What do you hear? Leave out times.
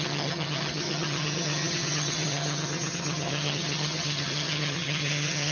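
Diesel pulling tractor running flat out while dragging a weight sled.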